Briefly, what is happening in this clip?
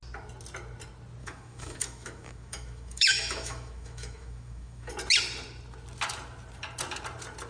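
Budgerigars chattering in quick, busy chirps.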